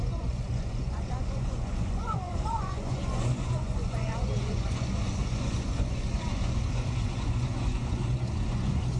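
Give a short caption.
Several vintage car engines idling with a steady low rumble, under scattered distant chatter of voices.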